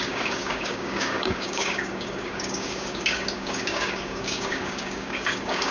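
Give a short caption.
Tamarind pulp squeezed by hand in a metal mesh strainer, its liquid trickling and dripping into a pot below, with irregular small clicks and splats as the pulp is worked against the mesh. A steady low hum runs underneath.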